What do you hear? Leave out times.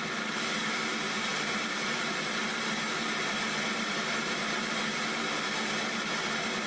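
FSD audio Standart 165 V 6.5-inch midrange car speaker playing a loud, steady test noise, an even hiss with little deep bass, for a loudness (SPL) measurement.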